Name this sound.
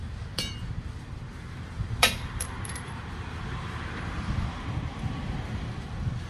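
metal clink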